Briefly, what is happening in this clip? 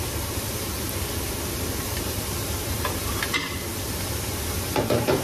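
Vegetarian burger patties sizzling steadily as they fry in oil in a pan, browning on both sides.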